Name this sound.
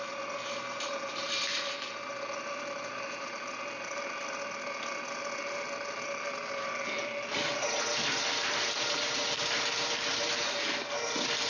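electric motor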